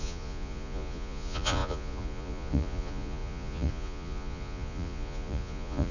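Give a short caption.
Hands working thin cord into a knot around a dumbbell handle.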